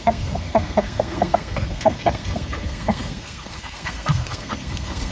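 A fast run of short, sharp animal calls, about five a second, that stops a little over halfway through; a few fainter sounds follow.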